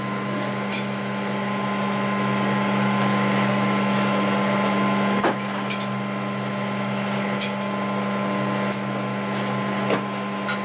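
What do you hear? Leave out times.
Steady motor hum, with a set of unchanging pitches, from kitchen machinery at a naan griddle, with scattered sharp clicks and taps of a slotted metal spatula on the griddle as the naans are turned.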